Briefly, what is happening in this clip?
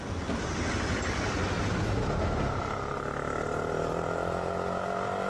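Street traffic.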